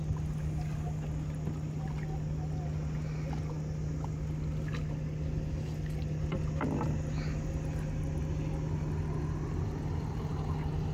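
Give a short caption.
Small wooden rowboat being rowed on calm water.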